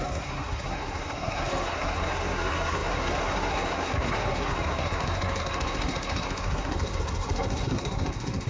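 Iveco side-loader garbage truck's engine running steadily while its hydraulic bin-lift arm works, with a single knock about four seconds in.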